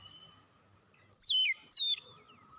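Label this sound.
magpie-robin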